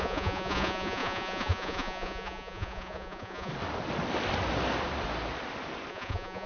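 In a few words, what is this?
waves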